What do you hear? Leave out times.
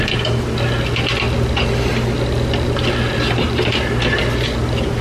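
Small, irregular clicks and ticks of thermostat wires being pushed apart and straightened with a screwdriver tip and fingers against the plastic base plate and terminal block, over a steady low hum.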